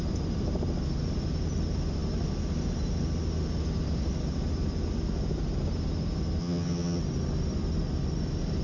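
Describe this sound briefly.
Helicopter in flight: steady rotor and engine noise with a high whine that wavers slightly in pitch.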